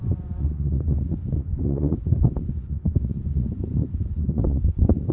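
Strong wind buffeting the microphone: a gusty low rumble with constant knocks and pops. Near the start, a short pitched sound rises above it for about half a second.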